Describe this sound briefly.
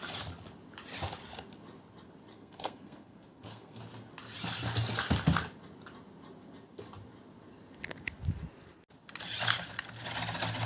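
A toy RC off-road car's small electric motor and gears whirring in stop-start bursts, with clicks and knocks in between as it climbs and tumbles over obstacles.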